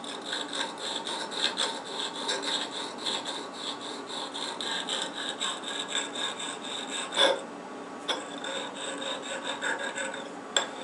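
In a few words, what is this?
file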